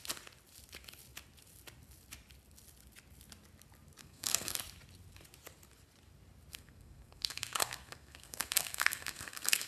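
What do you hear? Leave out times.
Thin plastic bags crinkling and tearing as they are pulled open and peeled off soft modelling clay. The crackling comes in irregular bursts.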